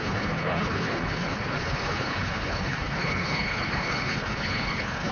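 Multimeter continuity beeper sounding three short beeps a little past the middle, as the number 2 spark plug wire is tested for continuity, over a steady low rumble of background noise.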